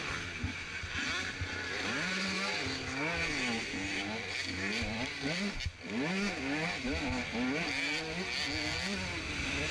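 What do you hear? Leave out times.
Dirt bike engine revving hard and falling off over and over.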